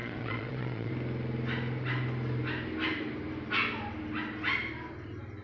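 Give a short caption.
A dog barking and yapping repeatedly in short sharp calls, over a steady low hum.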